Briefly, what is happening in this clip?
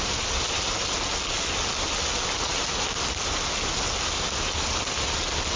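Steady rain falling, a continuous even hiss.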